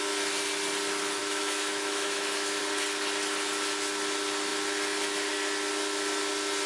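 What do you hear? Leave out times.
Portable electric pressure washer running: the motor and pump give a steady high whine.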